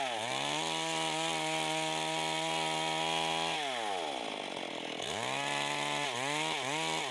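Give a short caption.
Stihl MS 382 two-stroke chainsaw ripping a log lengthwise at full throttle.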